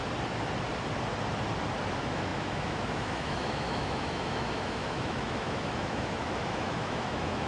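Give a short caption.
Steady outdoor background noise.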